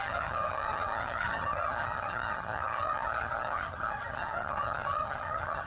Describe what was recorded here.
geese, mallards, blue jays and other birds compete with nearby road traffic noise